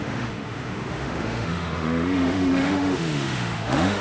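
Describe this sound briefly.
KTM 250 SX-F four-stroke single-cylinder motocross bike racing. The engine revs up in repeated rising sweeps, and the pitch drops or briefly cuts between them as the rider shifts and rolls off the throttle.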